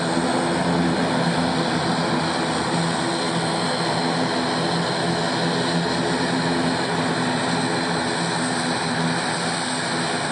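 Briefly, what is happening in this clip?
ATR 72-600's Pratt & Whitney PW127-series turboprop engines running at low power as the airliner taxis past close by: a steady propeller drone with a high-pitched turbine whine over it.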